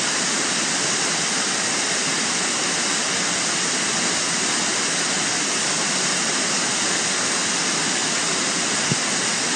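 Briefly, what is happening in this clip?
Kuang Si waterfall plunging into its pool.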